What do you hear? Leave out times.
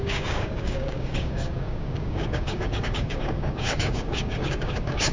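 Handwriting on paper: faint, irregular short scratching strokes of a writing tool moving across the page, with brief pauses between groups of strokes.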